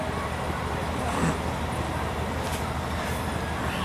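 Steady background noise of a gathering heard through the stage microphones: a constant low hum under an even hiss, with faint indistinct voices.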